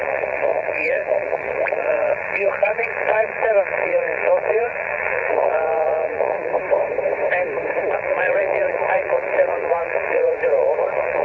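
A distant station's voice received on 20-metre single sideband through a Yaesu FT-817 transceiver's speaker: narrow, tinny speech cut off above about 3 kHz, mixed with steady static hiss and a faint steady tone.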